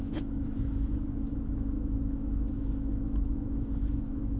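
Electric car on the move: a steady low road and tyre rumble under a constant hum, with a single sharp click about a third of a second in.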